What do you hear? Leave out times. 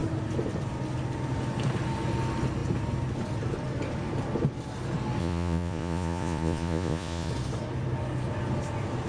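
Inside a moving 2009 NABI 416.15 (40-SFW) diesel transit bus, heard from near the back.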